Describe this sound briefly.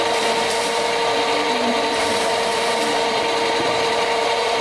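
Brushless-motor hobby metal lathe running with a steady whine while turning down a piston.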